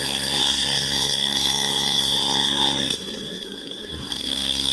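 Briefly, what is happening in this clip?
Mini dirt bike's small engine running at a steady, held throttle.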